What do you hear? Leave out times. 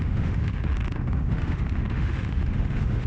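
Wind rumbling steadily and loudly on the microphone of a phone carried on a moving jet ski, with the jet ski running underneath.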